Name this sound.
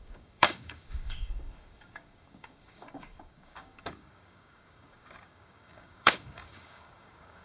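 nail gun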